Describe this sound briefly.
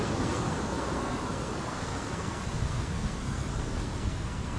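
Ocean surf breaking and washing up a sandy beach.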